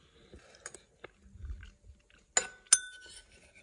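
Metal spoon clinking twice against a bowl near the end, the second clink ringing briefly, after a few faint scrapes and soft chewing of the pasta.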